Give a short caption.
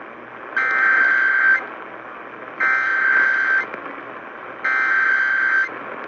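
Emergency Alert System activation heard through a Sangean CL-100 radio's speaker on AM over a steady hiss of static.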